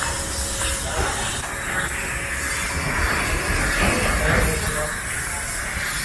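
Steady hissing outdoor background noise.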